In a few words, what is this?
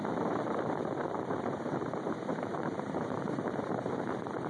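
wind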